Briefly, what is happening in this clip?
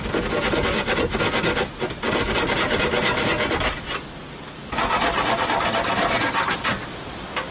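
Hand saw cutting wooden dowel pegs flush with a log frame, in quick back-and-forth strokes.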